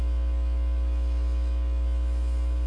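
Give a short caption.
Steady electrical mains hum in the recording, with many faint higher overtones above a strong low drone.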